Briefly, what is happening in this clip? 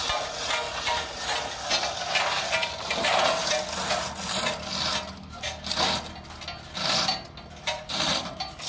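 Hand chain hoist (chain block) being hauled to lift a heavy log: the steel chain rattles and clicks through the block in a steady rhythm of pulls, over a low engine hum.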